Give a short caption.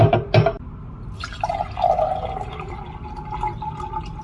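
Water poured from a plastic jug into a tall drinking glass, its tone rising as the glass fills.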